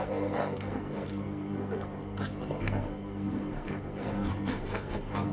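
A person chewing and biting close to the microphone, eating egg and cheese on toast: soft, irregular mouth noises with a sharp click about halfway through.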